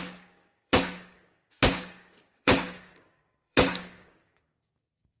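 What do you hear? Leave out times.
PTR 9CT, a 9mm roller-delayed MP5-clone pistol, fired semi-automatically.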